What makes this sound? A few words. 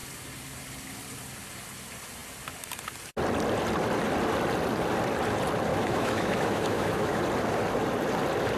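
water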